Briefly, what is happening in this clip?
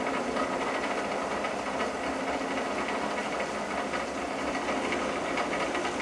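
Drill press running steadily while a 17/64 brad point bit bores holes about 3/8 inch deep in a 3/4-inch wooden dowel.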